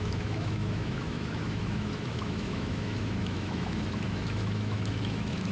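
Water pouring steadily into an above-ground pool from the return outlet of a solar pool heater, pushed by a 500 gph 12-volt bilge pump.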